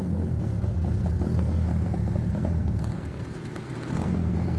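Freshly built, tuned single-cylinder four-stroke motorcycle engine (a Honda CG/Titan-type with a 4 mm oversize cylinder kit) running through an aftermarket exhaust, held up on the throttle, easing off for about a second a little past halfway and then picking up again.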